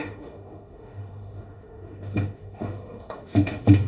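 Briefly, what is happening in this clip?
Hands mixing floured, marinated fish pieces in a steel bowl, with scattered knocks against the bowl.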